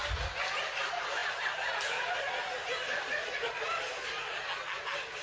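Audience laughing, a spread-out ripple of chuckles that slowly dies down.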